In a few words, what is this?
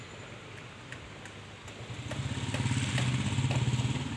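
engine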